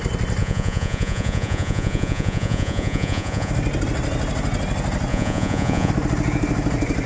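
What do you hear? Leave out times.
Small 496 cc diesel engine of an AGRO-CAR 4x4 utility vehicle idling steadily.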